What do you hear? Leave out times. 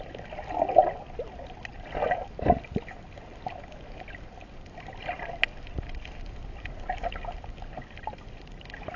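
Water sounds picked up underwater by a GoPro Hero in its housing: a muffled, steady wash and gurgle of water with many small scattered clicks.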